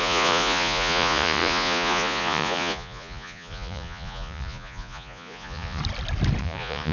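Flowing river current rushing steadily. About two and a half seconds in, it cuts off abruptly to a much quieter low rumble that swells in gusts near the end.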